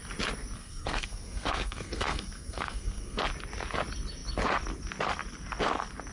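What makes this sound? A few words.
footsteps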